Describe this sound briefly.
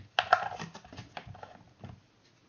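Handling noises around a homemade wooden amplifier box.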